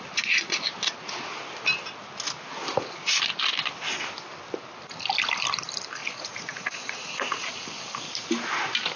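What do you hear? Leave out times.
Rice cooking in a lidded pot over a campfire: irregular bubbling pops, spits and crackles.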